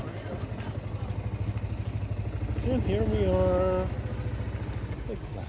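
Golf cart running along, a steady low pulsing engine drone. Near the middle a person's voice calls out, rising and then held for about a second.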